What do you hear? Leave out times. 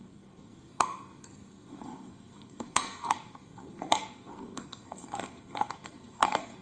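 Biting and chewing a dry chunk of white edible clay.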